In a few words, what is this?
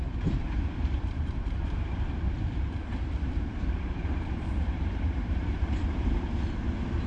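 diesel train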